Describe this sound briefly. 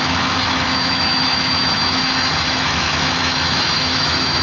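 Propeller of a homemade RC snowmobile, driven by a small Rimfire 2400 kV brushless electric motor, buzzing with a thin high whine as it runs across the ice.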